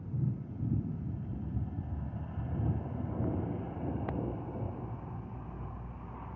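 Low rolling thunder rumble from a thunderstorm, swelling a few times in the first three seconds and then slowly easing off, with a faint click about four seconds in.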